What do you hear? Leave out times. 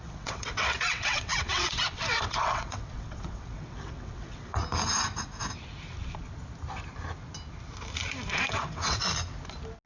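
White beech mushrooms being pulled apart by hand on a bamboo cutting board: soft rubbing and tearing of the stems in short bursts, with one sharp click.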